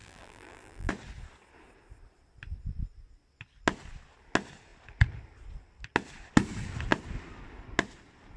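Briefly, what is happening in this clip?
Aerial fireworks shells bursting in a steady barrage.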